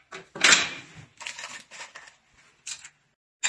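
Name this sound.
metal shelving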